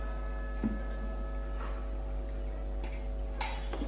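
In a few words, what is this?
diesel locomotive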